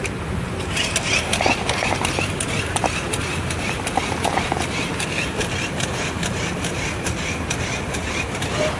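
Battery-powered toy bubble gun running: a steady motor whir with an even clicking of about three or four ticks a second as it shoots out a stream of soap bubbles.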